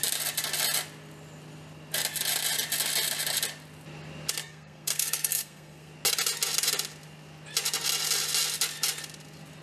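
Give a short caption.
Welder plug-welding holes shut in car body sheet metal.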